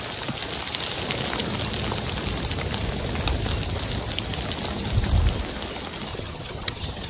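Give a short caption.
Light rain falling faintly as a soft, even hiss with scattered drip ticks, broken by a few dull low thumps.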